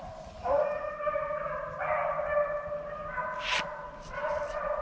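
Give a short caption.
A pack of beagles baying, several dogs giving long, drawn-out cries that overlap.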